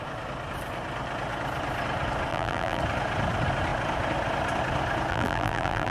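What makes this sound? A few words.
semi truck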